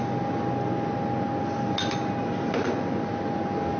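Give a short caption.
Four sharp clinks of a small ceramic bowl and utensils knocking against stainless steel mixing bowls.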